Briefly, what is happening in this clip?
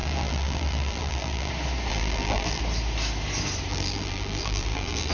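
Heavy diesel engine of a Kobelco SK200 crawler excavator running with a deep, steady drone.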